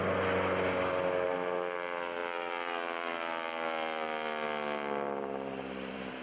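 North American SNJ-5 Texan's Pratt & Whitney R-1340 Wasp radial engine and propeller as the aircraft flies past, a loud droning note whose pitch falls slowly as it goes by and away.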